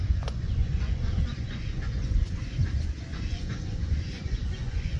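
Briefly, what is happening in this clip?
Ducks calling and quacking, with short high calls scattered throughout. A loud low rumbling noise sits under them.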